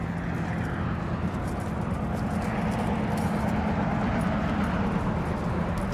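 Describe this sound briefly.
A motor vehicle running close by.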